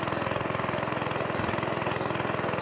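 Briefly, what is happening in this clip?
Suffolk Corporation Mk2 1960s sidewheel cylinder mower's small petrol engine running steadily at working throttle. It drives the wheels and the cutting cylinder through wet grass.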